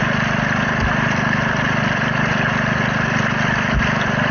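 Small engine-driven water pump running steadily at low idle, feeding water that rushes and froths down a highbanker sluice box. A single short knock comes near the end.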